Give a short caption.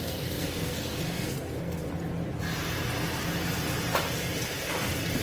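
Kitchen background noise: a steady machine hum under a hiss.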